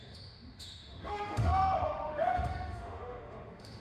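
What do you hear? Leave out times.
Basketball bouncing on a wooden gym floor, echoing in a large hall.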